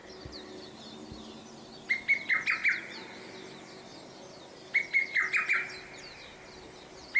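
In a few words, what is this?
lesser cuckoo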